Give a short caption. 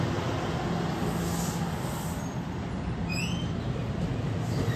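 NJ Transit multilevel commuter coaches rolling past along the platform.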